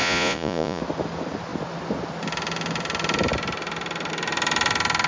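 Fan of a 1960s Westinghouse Custom Mobilaire 5000 window air conditioner running on high with its case off, heard close up. It clatters irregularly at first, then from about two seconds in gives way to a steady high whir and hiss.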